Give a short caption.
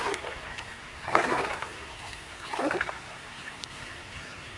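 Stream water splashing and sloshing as a person wades and gropes with his hands in the shallows along the bank, over a steady trickle of flowing water.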